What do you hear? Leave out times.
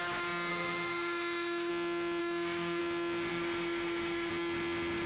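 Stryker F27C RC flying wing's electric motor and propeller, heard from a camera strapped to the plane.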